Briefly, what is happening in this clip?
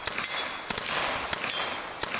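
Open-bolt submachine gun fired in short bursts at steel plate targets, the shots echoing and the hit plates ringing with a metallic ping.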